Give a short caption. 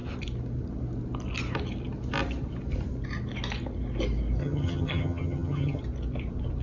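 A person chewing a mouthful of ravioli with her mouth closed: quiet, irregular soft clicks and smacks, over a faint steady low hum.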